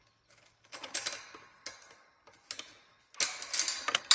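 Chain and snap-hook latch of a metal pipe gate being worked loose by hand: metal clinking and rattling in a few separate bursts, the busiest and loudest near the end.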